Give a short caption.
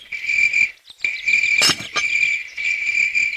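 An insect's steady high trill, broken by a few brief gaps.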